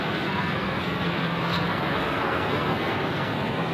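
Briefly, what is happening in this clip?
Steady vehicle engine and street traffic noise: a constant hiss with a low engine hum underneath.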